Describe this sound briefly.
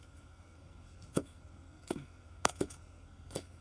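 Axe chopping into the roots and base of a felled tree.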